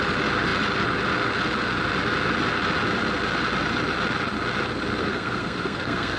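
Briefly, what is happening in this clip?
Handheld gas torch burning with a steady hissing rush.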